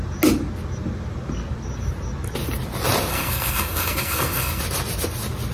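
A single sharp knock a little under half a second in, as a hot sauce bottle is set down on the table. From about two and a half seconds in comes the rustling rub of a paper napkin wiping a mouth and being crumpled.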